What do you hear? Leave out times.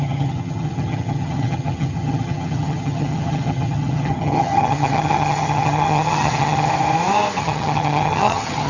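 2002 Arctic Cat ZR 800 snowmobile's two-stroke twin engine running on a stand, freshly rebuilt and on a break-in heat cycle.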